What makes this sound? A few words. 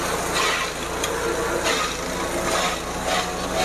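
grass chopper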